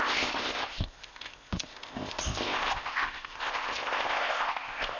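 Footsteps crunching on gravel, in stretches of about a second, with scattered sharp clicks; a strong click comes about a second in.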